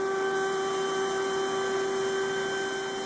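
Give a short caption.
Carvewright CNC carving machine running.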